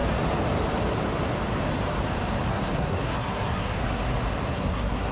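Steady rumble of an SMRT Kawasaki C151B metro train running away along the elevated concrete viaduct, mixed with road traffic, slowly fading.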